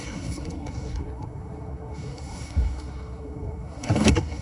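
Truck engine running at low speed with a steady low rumble, heard from inside the cab as the truck eases into a parking spot. A brief louder noise cuts in near the end.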